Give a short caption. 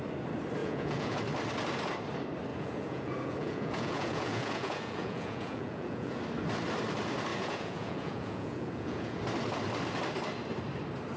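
Norfolk Southern double-stack intermodal freight train rolling past.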